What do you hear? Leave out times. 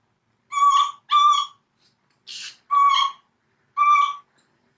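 Baby macaque giving short, steady-pitched coo calls, six in three pairs, with a few brief breathy hisses between them.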